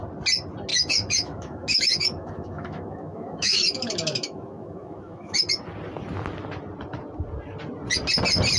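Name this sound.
lovebird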